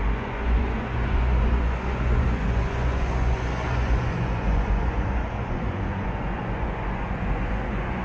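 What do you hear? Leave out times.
Steady noise of car traffic passing through a road tunnel, with a heavy low rumble that carries on throughout.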